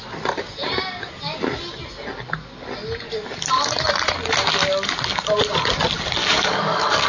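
Clear plastic wrapper on a sleeve of biscuits crinkling as it is handled, starting about halfway through, after a few faint spoken words.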